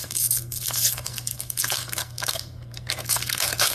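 A foil trading-card booster pack crinkling and tearing as it is worked open by hand, in a run of irregular sharp crackles; the pack is stubborn to open.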